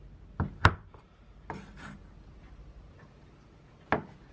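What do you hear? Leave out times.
Kitchen knife cutting small sausages on a wooden cutting board: irregular sharp knocks as the blade strikes the board, about twenty spread unevenly through the stretch.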